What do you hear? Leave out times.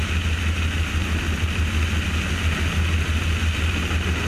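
Helicopter in flight, its rotor and engine running steadily, with a fast low beat from the rotor blades under a constant higher whine.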